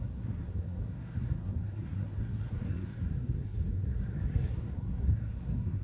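Model airplane's engine droning steadily in flight, with heavy wind rumble on the microphone.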